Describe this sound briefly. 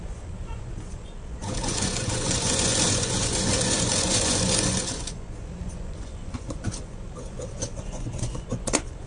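Domestic sewing machine running in five short bursts of stitching along a blouse seam, stopping between runs as the fabric is turned.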